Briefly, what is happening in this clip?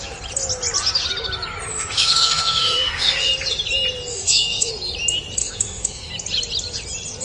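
A chorus of many birds singing and chirping at once, short sharp chirps and whistled phrases rising and falling over a steady low background hiss.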